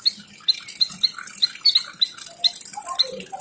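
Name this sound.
white-eye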